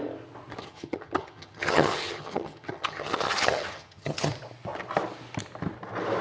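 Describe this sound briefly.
Plastic wrapping and cardboard packaging crinkling and rustling in an irregular run as a sealed trading card box is unwrapped and opened.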